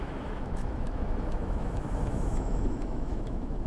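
Wind rushing over the microphone of a TVS Apache 160 4V motorcycle on the move, with the engine and tyre noise under a heavy low rumble. It gets a little louder after about a second.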